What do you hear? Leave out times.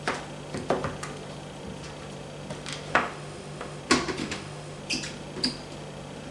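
Kitchen knife cutting through butternut squash on a cutting board: scattered, irregular knocks and scrapes of the blade against the board, over a steady low hum.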